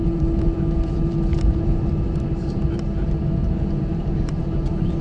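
Airbus A319 cabin noise during taxi: the jet engines at idle and the airframe rolling give a steady low rumble with a constant hum over it, and a few faint clicks.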